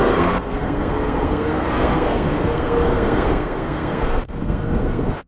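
Snowmobile engine running at speed along a packed trail, a steady engine whine over the rumble of the track and wind. The sound cuts out briefly near the end.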